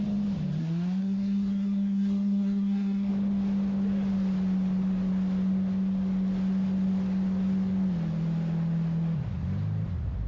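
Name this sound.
jet ski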